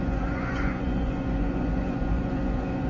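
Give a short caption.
A steady low electrical or machine hum with several unchanging tones.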